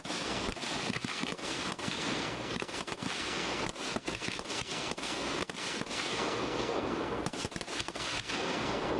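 Aerial fireworks shells bursting at close range: many sharp bangs and pops in quick succession, several a second, over a continuous noisy rush between them.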